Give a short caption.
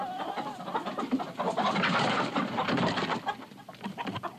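Hens clucking in rapid runs of short clucks, grouped in bursts with brief gaps between them.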